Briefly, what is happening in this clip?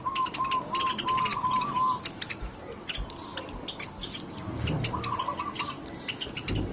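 Java sparrows chirping, a stream of short, high clicking calls.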